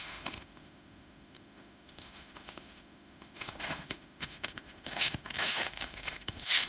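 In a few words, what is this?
sticker packet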